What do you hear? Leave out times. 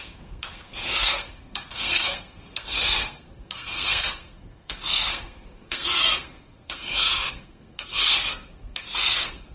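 A hand file rasping on a cast iron engine casting held in a vise, taking off leftover runner stubs.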